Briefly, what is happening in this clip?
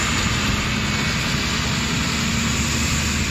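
Heavy diesel engine running steadily, a low, even hum with a hiss of noise above it.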